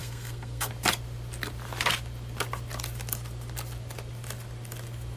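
Light crinkling and a few small, irregular clicks of something crinkly being handled by hand, over a steady low hum.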